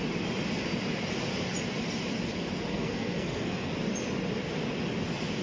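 Rajdhani Express passenger train rolling on the rails, heard from a coach doorway: a steady, dense rumble of wheels and running gear.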